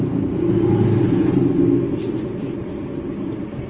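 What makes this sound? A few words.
road traffic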